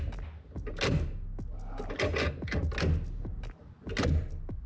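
Chevrolet Cruze M32 manual transmission's shift linkage and cables clacking as the freshly installed short-throw shifter is worked through the gears, a sharp clack about once a second over a low hum.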